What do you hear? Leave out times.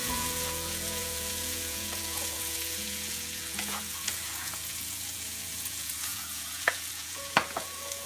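Zucchini, onion and egg stir fry sizzling in oil in a frying pan as a spatula turns it. The sizzle fades gradually as the moisture cooks off.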